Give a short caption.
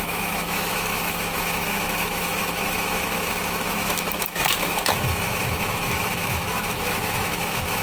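Engine idling steadily.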